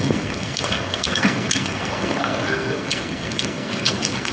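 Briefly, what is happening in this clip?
Tableware at a meal: scattered light clinks and taps of chopsticks, spoons and bowls.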